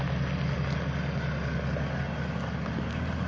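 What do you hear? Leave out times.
Ford F550 Super Duty truck's 6.8-litre V10 gas engine running steadily at an even idle.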